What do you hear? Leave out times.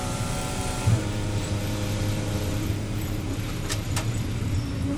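Naturally aspirated flat-six of a Porsche Cayman 981 race car pulling hard at full throttle, heard from inside the cockpit.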